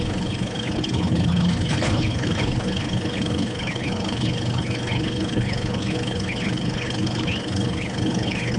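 A steady low hum with many short, high chirps scattered throughout, and one sharp click about two seconds in.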